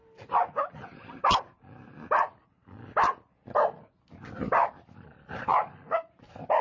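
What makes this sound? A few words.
dog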